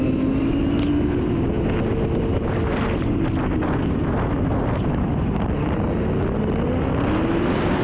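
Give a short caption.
Yamaha Apex snowmobile's four-cylinder four-stroke engine running at speed, its pitch rising and falling again and again as the throttle is worked, over a steady rushing noise.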